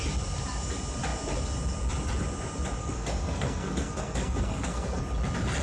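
R32 subway car running along an elevated line, heard from inside the car: a steady rumble with wheels clicking over the rail joints, and a steady high tone underneath.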